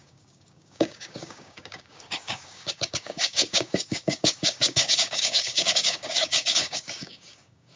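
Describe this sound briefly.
Hands working on a plastic bucket: scattered scratching and handling sounds.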